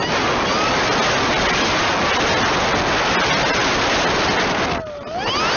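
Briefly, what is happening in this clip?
Heavy wind rush buffeting the microphone of a camera mounted on a moving motorcycle, with the engine note gliding down and back up in pitch.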